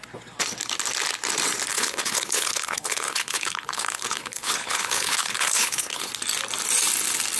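Clear plastic parts bag of toy building bricks being pulled open and crinkled by hand, starting about half a second in, with a steady crackle of plastic and small clicks.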